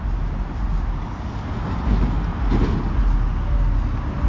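Uneven low rumble of wind buffeting the microphone of a handheld camera outdoors, with a faint hiss of outdoor background noise above it.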